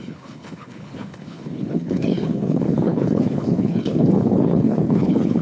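A dog's paws striking asphalt as it runs beside a moving bicycle. About one and a half seconds in, a louder steady noise sets in and covers it: wind and rolling as the bike picks up speed.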